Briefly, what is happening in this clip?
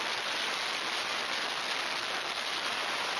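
Steady rushing wind and road noise of a motorcycle ridden at highway speed, an even hiss with no engine note standing out.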